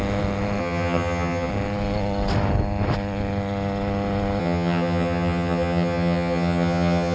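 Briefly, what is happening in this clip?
Small two-stroke engine of an 80cc motorized bicycle running at a steady cruising speed, its pitch holding nearly constant with slight wavering.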